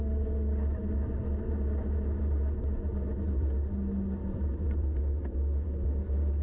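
Wind rumbling over the microphone of a bicycle-mounted camera during a fast downhill ride, with a steady hum from the bike underneath and a couple of faint clicks about five seconds in.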